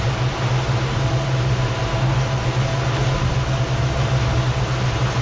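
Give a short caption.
Twin outboard motors running steadily under way, a constant low drone with a faint steady whine, mixed with rushing wind and water.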